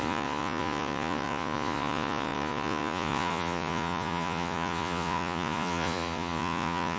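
Diesel concrete mixer running steadily, an even engine-and-machinery drone with a thin steady whine over it.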